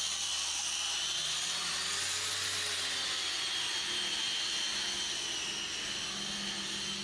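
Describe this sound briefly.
Handheld angle grinder with a polishing pad working on marble.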